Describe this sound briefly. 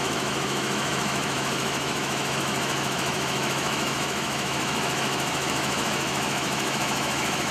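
Helicopter engine and rotor noise heard inside the cabin in flight: a steady drone with a low hum that does not change.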